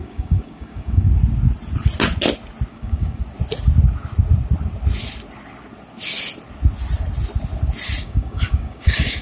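About six short puffs of breath blown through a straw onto wet paint on paper, each a brief airy hiss, to spread the paint drops into streaks (blow painting). A low rumble of the book being handled and a single click come in between.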